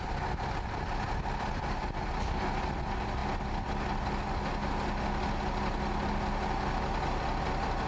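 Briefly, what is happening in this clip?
Heavy diesel truck engine idling steadily.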